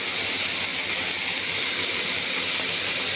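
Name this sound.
frying food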